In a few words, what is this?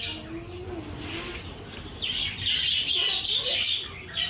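budgerigar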